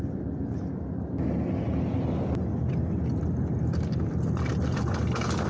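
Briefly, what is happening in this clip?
A bicycle without brakes coasts down a rough slope: a steady rushing noise of tyres and wind.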